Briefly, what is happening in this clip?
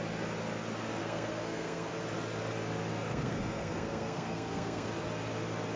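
Large radio-controlled Vario CH-47 Chinook scale model helicopters flying, their tandem rotors and drive running with a steady whirring hum of several pitches and a high hiss.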